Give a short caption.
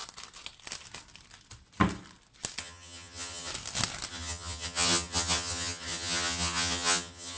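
Small scissors snipping a clear plastic packaging sleeve.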